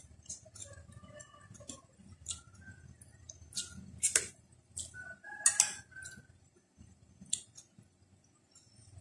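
Spoon clicking and scraping against a plate of pork larb during eating, in scattered sharp taps, the loudest about four and a half and six seconds in.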